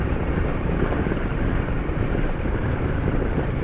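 Steady wind rush on the microphone while riding a Royal Enfield Meteor 350 motorcycle, with the engine and road noise blended in beneath it.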